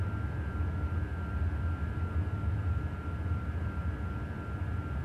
Onde Stationnaire crée par le Local d'alimentation électrique du bâtiment
Une onde stationnaire est le phénomène résultant de la propagation simultanée dans des sens opposés de plusieurs ondes de même fréquence et de même amplitude, dans le même milieu physique, qui forme une figure dont certains éléments sont fixes dans le temps. Au lieu d'y voir une onde qui se propage, on constate une vibration stationnaire mais d'intensité différente, en chaque point observé. Les points fixes caractéristiques sont appelés des nœuds de pression.
France métropolitaine, France, 6 May 2021